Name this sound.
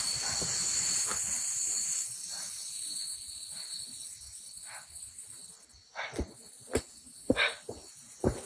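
footsteps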